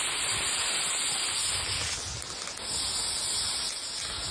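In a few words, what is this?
hiss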